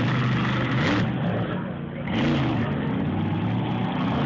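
Monster truck engine revving hard, its pitch repeatedly climbing and dropping, with harsher surges of noise about a second in and again just past two seconds.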